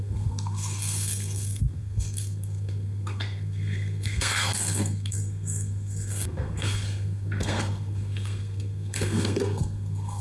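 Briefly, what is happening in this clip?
Small plastic cups of soft modelling clay being handled and opened, with lids twisted and pulled off. The plastic gives short tearing, crinkling rustles and sharp clicks at irregular intervals over a steady low hum.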